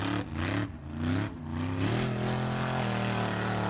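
Mega truck engine revving hard in about three quick rises and falls, then held at high revs under full throttle for about two seconds as the truck drives off a dirt jump. The revs drop right at the end.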